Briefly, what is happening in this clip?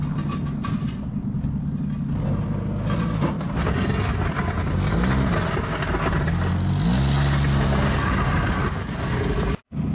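A car engine revving hard under load, its pitch rising and falling several times, with short bursts of scraping, rushing noise in between.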